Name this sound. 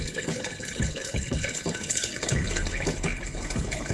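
water pouring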